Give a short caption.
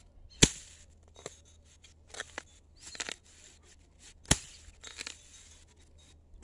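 A hoe chopping into soil and grass clumps while weeding.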